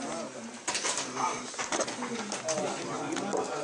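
Students' voices chattering over one another as a class moves to group tables, with a few sharp knocks and bumps.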